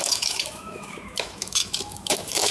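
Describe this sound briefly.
Plastic packaging crinkling and rustling as a boxed product is worked out of its plastic mailer wrap, with many small irregular clicks and taps from handling.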